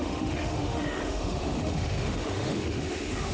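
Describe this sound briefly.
Freight train of autorack cars rolling past at close range: a continuous rumble of steel wheels on rail, with rattling from the cars and scattered clanks and clicks.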